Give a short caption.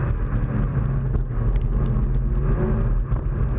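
Drift car's engine running under throttle on a wet track, with steady road and water-spray noise.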